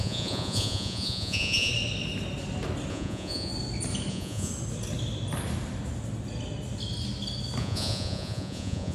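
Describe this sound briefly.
Basketball dribbled on a hardwood gym floor, with many short, high sneaker squeaks as players cut and stop, in a large gym.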